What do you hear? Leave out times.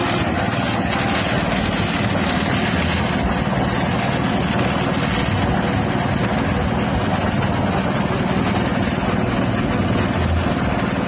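Grass chopper driven by a 6.5 hp petrol engine running steadily at working speed, its blades chopping green grass stalks as they are fed in.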